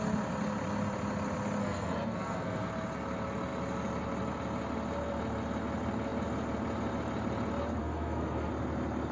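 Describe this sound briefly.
Heavy diesel engine of a Volvo L180 wheel loader running steadily under load as it carries a bucket of stone.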